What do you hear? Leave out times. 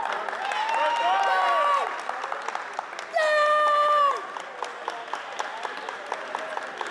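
A boy's loud, held kiai shouts while performing a karate form.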